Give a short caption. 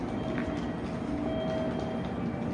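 A JR Kyushu electric commuter train standing at the platform with its doors open, its onboard equipment running with a steady hum. Short, faint tones come and go in the background.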